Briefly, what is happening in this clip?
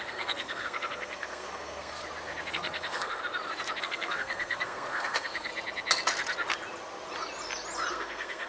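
Pond frogs calling over and over in a chorus of short croaks, with birds singing now and then.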